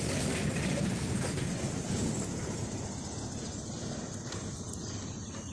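Rough, low rumbling and rustling of handling noise on a phone's microphone, with no clear tone; louder in the first half, then easing off.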